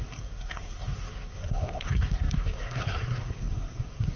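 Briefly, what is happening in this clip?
Seawater sloshing and gurgling around a GoPro camera held at the surface, muffled with a low rumble while it dips underwater. A few sharper splashes and knocks are scattered through it.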